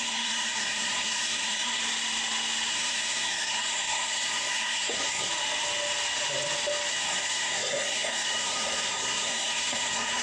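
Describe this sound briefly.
Radio-controlled scale model of a Caterpillar 5110B excavator working its boom and bucket: a steady low hum underneath.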